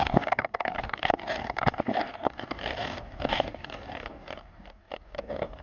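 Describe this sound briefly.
Underwater handling noise from a wrist-mounted GoPro housing as the hand grabs and pulls along rock.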